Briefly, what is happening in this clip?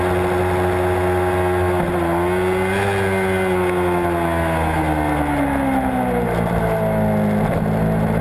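Kawasaki Ninja 650 parallel-twin engine at speed on a track lap, with steady wind rush.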